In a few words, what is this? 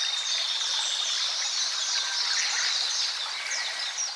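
birds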